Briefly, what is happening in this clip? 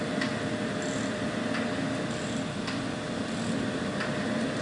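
Jones & Shipman 1400 surface grinder running under power: a steady machine hum with regular light ticking and occasional clicks from its mechanism.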